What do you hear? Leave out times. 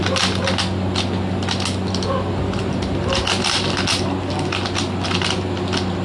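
Plastic clicks of a stickerless 3x3 Rubik's cube being turned by hand: irregular light clicks with a few louder clacks, over a low steady hum.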